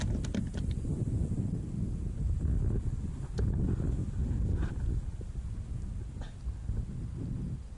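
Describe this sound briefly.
Crappie flopping on the floor of a small fishing boat.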